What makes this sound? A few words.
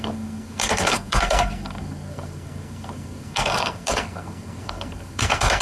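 keyboard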